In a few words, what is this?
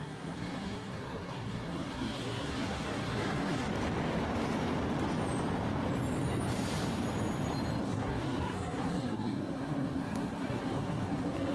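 traffic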